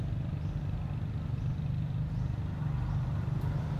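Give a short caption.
Steady low hum of an engine running, even throughout.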